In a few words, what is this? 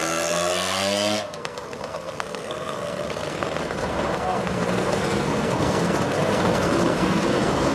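scooter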